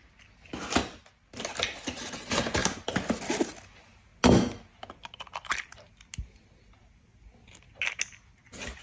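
A fork mashing cottage cheese with two eggs in a bowl: bursts of scraping with short pauses, and one sharp knock about four and a half seconds in.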